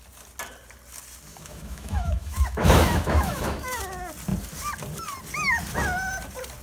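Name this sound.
puppy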